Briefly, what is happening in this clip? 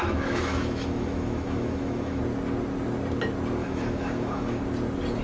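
Metal ladle clinking and scraping against a stainless steel pot and a wire mesh sieve while soup is ladled in to be strained.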